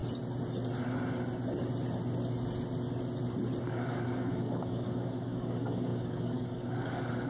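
A steady low electrical or mechanical hum over a constant hiss, with a faint soft swell about every three seconds.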